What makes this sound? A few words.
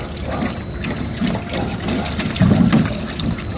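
water splashing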